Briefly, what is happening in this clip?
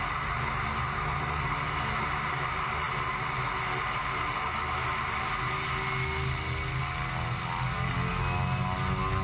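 Pilatus PC-6 Turbo Porter's turboprop engine and propeller running at low power while the aircraft taxis on the ground, heard close up from outside the fuselage.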